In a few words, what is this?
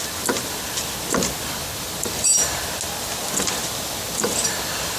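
differential gears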